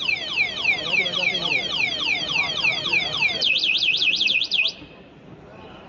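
An electric motorcycle's anti-theft alarm siren set off from its remote: a run of falling whoops, about four a second, changing to a faster up-and-down warble before cutting off suddenly about four and a half seconds in.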